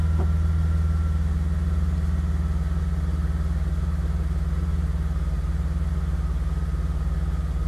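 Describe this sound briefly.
BMW 850i's V12 engine starting on a short crank, catching with a flare and settling into a steady idle.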